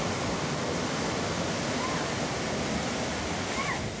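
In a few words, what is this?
ocean waves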